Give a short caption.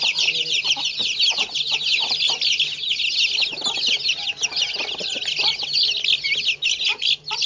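A flock of young chicks cheeping non-stop, many high-pitched peeps overlapping at once.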